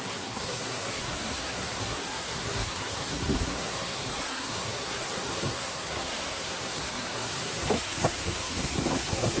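Small creek waterfall pouring over rocks into a shallow pool: a steady splashing rush of water. A few short low thumps break in near the end.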